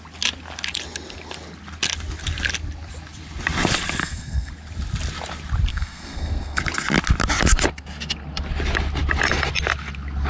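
Scattered clicks and scrapes of a spinning reel and rod being handled, with a louder cluster of clicks about six and a half to seven and a half seconds in, over a low steady rumble.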